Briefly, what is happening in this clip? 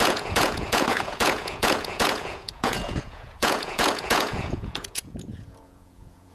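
Glock 41 pistol firing .45 ACP: a fast string of about a dozen shots.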